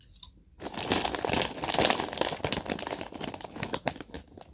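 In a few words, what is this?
snack bag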